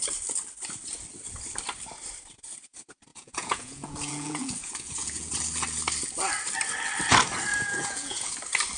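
Cattle in a pen: one cow lowing, a low call held for about two and a half seconds near the middle, over scattered knocks and shuffling from the herd moving on straw. A rooster crows faintly near the end.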